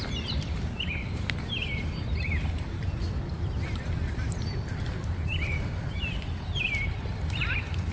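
Small birds chirping in short, quick calls, about one or two a second, over a steady low rumble with a few faint sharp clicks.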